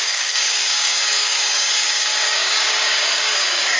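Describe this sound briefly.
Festool TS55R plunge-cut circular saw cutting through a thick formica-covered worktop, a loud steady cutting noise.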